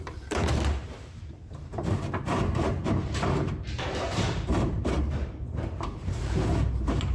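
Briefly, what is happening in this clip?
Car wiring loom being worked down a door pillar by hand: irregular rustling of the cable and clicks and knocks of it against the bodywork.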